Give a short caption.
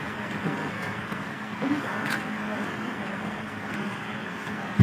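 Indistinct background voices and murmur over a steady low hum.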